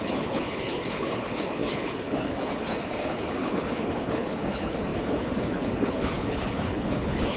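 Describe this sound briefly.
Norfolk Southern RoadRailer train, highway truck trailers riding on rail bogies, rolling past at close range. Its wheels make a steady rumble and clatter on the rails, with scattered short high-pitched noises.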